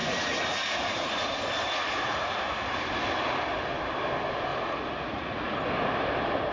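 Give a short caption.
Boeing 767-300ER's twin turbofan engines at takeoff thrust as the airliner rolls past, lifts off and climbs.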